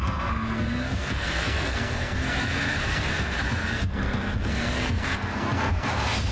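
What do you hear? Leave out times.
Mercedes-AMG C-Class Coupé drifting: the engine revs up again and again in rising sweeps while the tyres squeal and skid.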